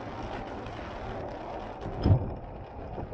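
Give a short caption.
Wind buffeting the microphone of a camera on a moving bicycle, with tyre and road noise from riding over a wet surface.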